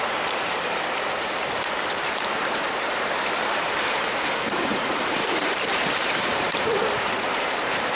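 Steady rush of water from a large container ship's bow wave as it passes close by, with a few sharp clicks about two, five and seven seconds in.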